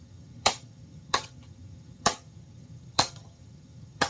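Five sharp, short clicks a little under a second apart as a D-cell battery and an old camcorder's battery pack are handled and knocked together.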